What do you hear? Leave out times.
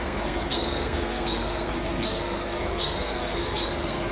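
Varied tit singing.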